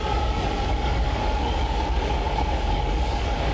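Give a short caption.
Lahore Orange Line metro train running along the track.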